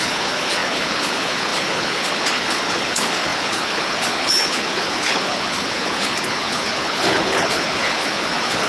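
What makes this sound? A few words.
river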